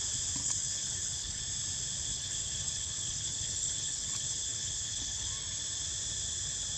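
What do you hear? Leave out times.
A steady, high-pitched chorus of insects droning on several pitches at once, over a low rumble.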